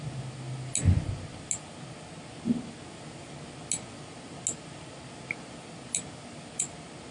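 Computer mouse button clicking: six sharp clicks in three press-and-release pairs, each pair under a second apart, as objects are clicked and dragged.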